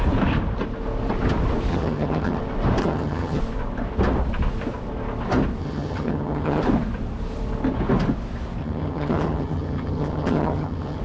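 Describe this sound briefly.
Small aluminium boat rocking in rough, windy chop: a steady low rumble of wind and water with frequent knocks and splashes against the hull, and a faint steady motor hum underneath.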